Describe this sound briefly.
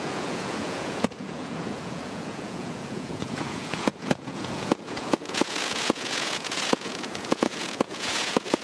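Aerial fireworks display: shells launching and bursting overhead.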